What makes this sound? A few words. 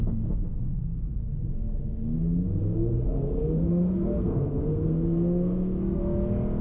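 car engine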